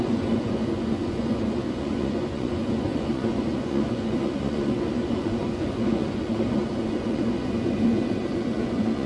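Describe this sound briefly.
Atlas Copco GX4 rotary screw air compressor running with a steady hum.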